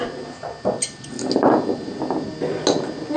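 Several sharp clicks and one louder knock of a small wooden spinning top on a wooden floor: a spin that doesn't take. A girl's voice is heard near the end.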